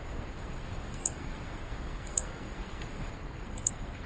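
Four short, sharp computer mouse clicks about a second apart, over faint low background noise.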